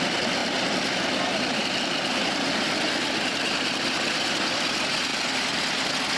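Vought F4U Corsair's Pratt & Whitney R-2800 radial engine running steadily at taxi power, loud, as the fighter taxis past close by.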